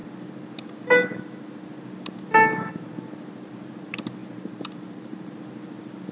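Two short single notes played back by MuseScore notation software as notes are entered on the staff, about a second and a half apart, each dying away quickly. Mouse clicks come before each note and twice more later, over a steady low computer hum.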